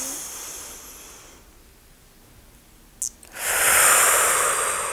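A woman's deep guided breathing, close to the microphone: a breath in fading away, a lull with a small click, then a long breath out starting about three and a half seconds in.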